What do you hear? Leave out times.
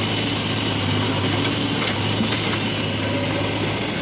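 JCB 3DX backhoe loader's diesel engine running steadily while the backhoe arm digs and swings buckets of wet mud.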